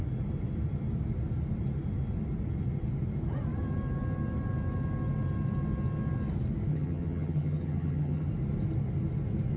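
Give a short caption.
Steady low rumble of engine and airflow noise inside a Boeing 777-300ER cabin on final approach.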